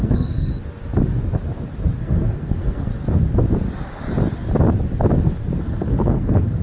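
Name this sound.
wind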